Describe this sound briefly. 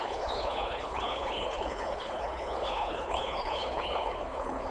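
Small forest stream cascading over rocks, rushing steadily, with songbirds chirping and calling above it.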